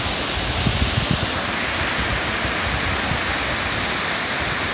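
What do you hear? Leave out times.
Steady rushing of a tall waterfall falling onto rocks.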